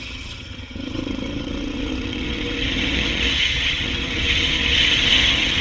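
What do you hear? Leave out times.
Dirt bike engine running at speed, its note rising and falling with the throttle and dipping briefly several times as the rider eases off or shifts, over a steady rush of wind and road noise.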